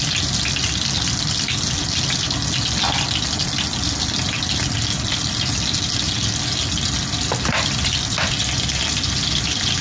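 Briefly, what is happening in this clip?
Breaded white fish fillets deep-frying in oil in a wok.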